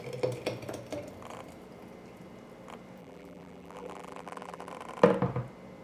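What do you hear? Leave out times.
A thick blended smoothie glugs from a blender jug into a glass mason jar, with a tone that rises in pitch as the jar fills.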